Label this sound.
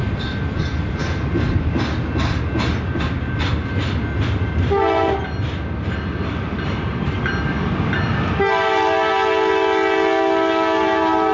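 freight train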